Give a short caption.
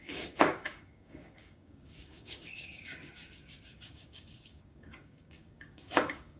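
Kitchen knife finely chopping an onion on a plastic cutting board. Light, scattered cuts run throughout.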